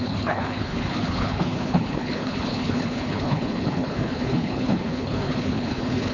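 Berlin S-Bahn electric multiple unit running into the platform: a steady rumble of wheels and a low motor hum, with a few faint clicks of wheels over the rail joints.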